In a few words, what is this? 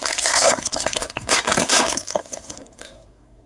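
foil wrapper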